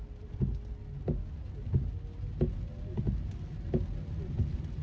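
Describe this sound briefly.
Heavy rain on a moving car, over the low rumble of the car on the road.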